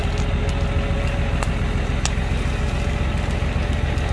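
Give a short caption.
Heavy diesel earthmoving machinery running under load.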